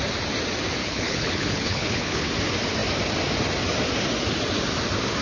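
Muddy floodwater rushing down a flood-swollen mountain stream, a steady, even rushing noise.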